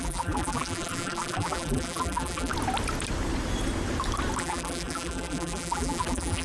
Casa del Reloj, fountain, thin stream
21 November 2010, ~14:00